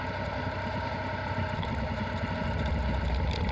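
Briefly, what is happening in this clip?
Motorcycle engine running at a steady cruising pace, heard from the rider's machine along with road and wind noise.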